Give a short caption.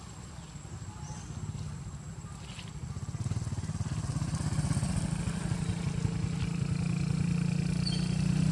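A motor vehicle engine passing by.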